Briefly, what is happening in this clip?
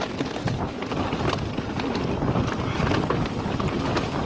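SCOR 4060 ST mountain bike descending a dirt singletrack at speed, heard from a rider-mounted camera: wind rushing over the microphone, tyres rolling over dirt and dry leaves, and the bike rattling with frequent knocks over bumps.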